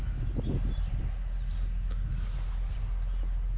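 Wind buffeting the microphone in an open field, a steady low rumble.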